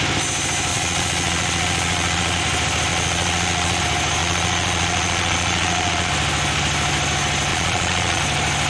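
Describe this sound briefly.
Band sawmill running and cutting lengthwise through a large mahogany log: a steady machine drone with the hiss of the blade in the wood.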